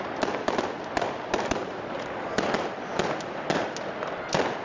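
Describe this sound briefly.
Fireworks display.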